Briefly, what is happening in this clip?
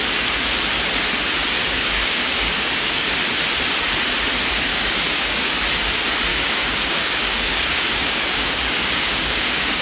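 Water pouring over the curved concrete spillway of a small canal dam and splashing into the pool below: a steady, unchanging rush.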